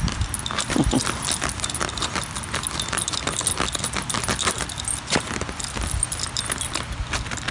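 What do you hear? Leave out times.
Metal tags on a small dog's collar jingling in scattered bursts as it moves about, mixed with knocks and rustling from close handling.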